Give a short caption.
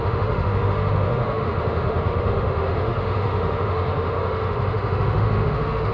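Predator 420cc 13 hp single-cylinder four-stroke engine of a longtail mud motor, running steadily at an even speed.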